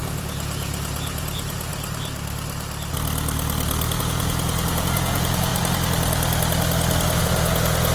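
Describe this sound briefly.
1955 Ford 650 tractor's four-cylinder engine running steadily as it pulls a disc harrow through the garden soil.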